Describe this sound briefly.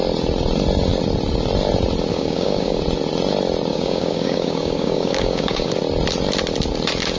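Two-stroke chainsaw running steadily.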